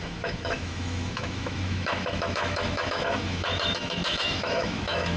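A pointed steel chipping tool knocking slag off a fresh weld bead on steel angle iron: rapid, irregular runs of sharp metallic clinks and scrapes. A steady low hum runs underneath.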